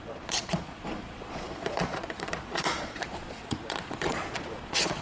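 Scattered light clicks and clinks of metal hardware as the bolts fixing the ladder brackets to a rooftop tent are tightened with a hand tool.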